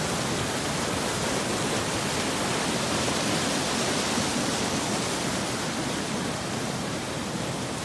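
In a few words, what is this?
stream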